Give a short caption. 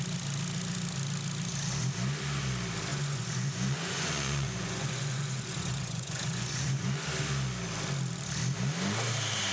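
Turbocharged Nissan SR20 four-cylinder engine idling steadily.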